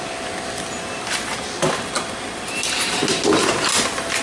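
Handling noise from a plastic lamp housing: scattered light clicks and knocks, the loudest about three and a half seconds in as the lamp is stood upright on a metal-topped workbench.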